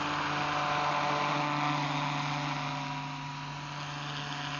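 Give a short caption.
Radio-controlled scale Eurocopter AS350 B3 Ecureuil helicopter flying past.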